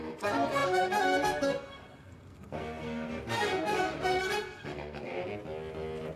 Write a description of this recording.
Ryan Quigley, Paul Towndrow, Konrad Wiszniewski, Allon Beauvoisin